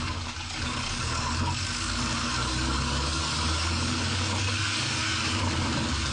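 Car engine running with a steady rushing road noise, heard from inside the front wheel well beside the tyre and coilover strut.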